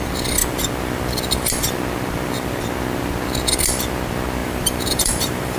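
Scissors snipping through jute carpet padding: four sharp snips, the last two closer together, with faint scratchy rustling of the fibres before some of them.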